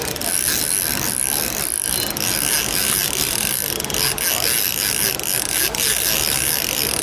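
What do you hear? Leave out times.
Fishing reel's ratchet and gears clicking in a repeating rhythm as a hooked fish is fought.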